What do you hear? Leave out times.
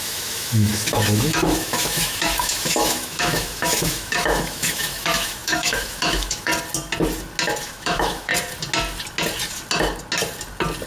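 Duck meat and spices sizzling quietly in a stainless-steel pot, with a few single knocks.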